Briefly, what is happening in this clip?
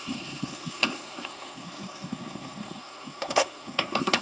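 Bitter melon stir-fry sizzling in a nonstick frying pan, with a silicone spatula scraping and tapping against the pan as it is stirred, scattered clicks over a steady frying hiss.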